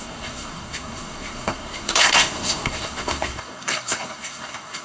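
Kitchen knife and sliced mushrooms handled on a cutting board: a short clatter about two seconds in, then a few light taps.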